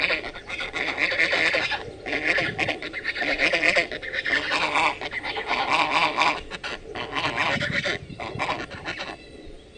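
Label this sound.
goose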